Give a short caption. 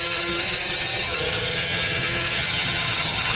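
Racing kart's engine at full throttle.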